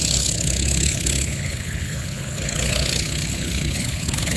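Small single-cylinder engines of box-stock racing minibikes running around a dirt track, heard as a steady mechanical drone.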